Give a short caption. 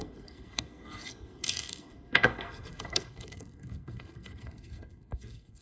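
Small screwdriver and fingers working a laptop's rear I/O board free: scattered light clicks and ticks of screws, plastic and metal parts being handled.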